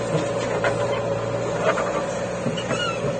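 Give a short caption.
JCB 3DX backhoe loader's diesel engine running with a steady drone while its hydraulic arm swings and digs. Short clanks and rattles of the bucket and boom come several times.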